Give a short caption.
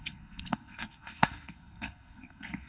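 Tennis ball struck by rackets and bouncing on a hard court: a string of sharp pops at irregular spacing.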